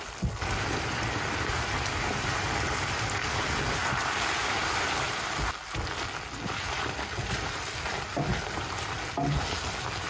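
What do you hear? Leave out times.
Spaghetti carbonara sizzling in a hot pan as it is stirred, with a few light knocks of the utensil against the pan.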